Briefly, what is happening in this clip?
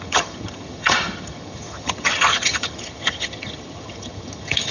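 A hand squishing and poking a lump of glitter slime from a Nickelodeon Galactic Glitter kit, giving sharp sticky pops and clicks.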